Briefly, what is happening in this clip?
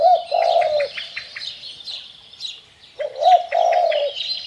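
Birdsong.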